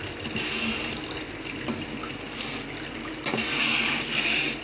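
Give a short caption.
Whey from vinegar-curdled milk trickling through a fine metal mesh strainer while a steel spoon stirs and presses the curds.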